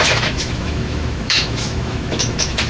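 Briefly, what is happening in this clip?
A small tasting cup being handled at a desk.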